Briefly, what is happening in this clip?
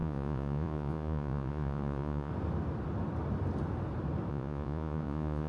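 Steady road and tyre noise with a low engine hum from a car cruising at highway speed, heard from inside the cabin.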